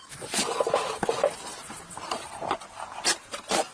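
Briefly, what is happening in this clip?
Handling noise from a clear plastic tub.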